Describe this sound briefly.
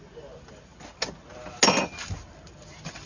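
Metal tools clinking on an automotive air-conditioning compressor as it is unbolted: scattered sharp clicks.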